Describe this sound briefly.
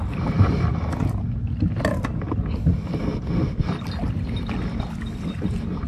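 A plastic kayak on shallow water: water lapping and splashing about the hull, with a steady wind rumble on the microphone and scattered light knocks.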